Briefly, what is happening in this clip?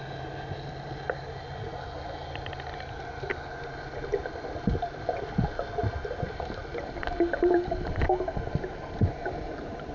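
Underwater sound heard through a submerged camera: muffled gurgling water movement with scattered sharp clicks and knocks.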